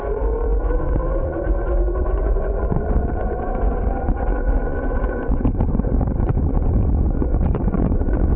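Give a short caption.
Wind rumbling on the microphone of a moving bicycle.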